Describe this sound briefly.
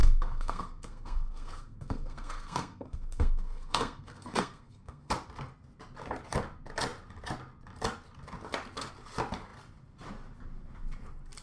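Hands tearing open a cardboard 2005-06 Fleer Ultra retail hockey card box and its foil card packs: an irregular run of crinkling and tearing with handling knocks.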